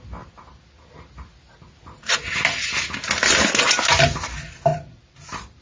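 Paper microwave popcorn bag rustling and crinkling as it is handled and set down on the turntable, loudest from about two to four and a half seconds in, with a few sharp crackles.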